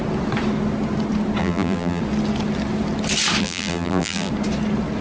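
Handling sounds of gloved hands pressing vegetable stuffing into a whole red snapper on aluminium foil: a few short rustles about three and a half seconds in and once more just after four seconds, over a steady low hum.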